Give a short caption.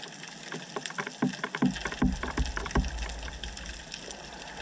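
Underwater ambience.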